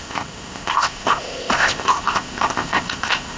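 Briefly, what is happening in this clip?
Small cardboard blind box handled and torn open by hand.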